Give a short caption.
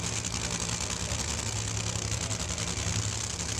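Two nitro Funny Car engines idling loudly and steadily on the starting line after their burnouts, as the cars back up and stage.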